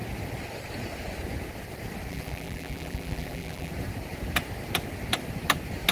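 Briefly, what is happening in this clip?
Kubota M6040SU tractor's diesel engine running steadily.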